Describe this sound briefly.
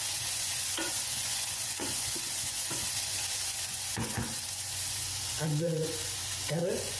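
Chopped onion and carrot sizzling steadily in hot oil with browned garlic in a stainless steel frying pan, a wooden spoon stirring and scraping through them.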